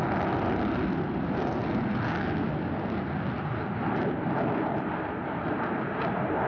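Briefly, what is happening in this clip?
F-16 Fighting Falcon's single jet engine rumbling as the fighter flies its demonstration routine.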